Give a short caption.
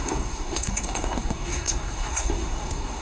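Light metallic clinks of a loose-ring snaffle bit and bridle fittings: a scattering of short, sharp ticks as the bit and cheek pieces are handled on the horse's head.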